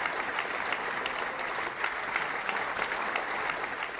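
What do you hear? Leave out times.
Audience applauding.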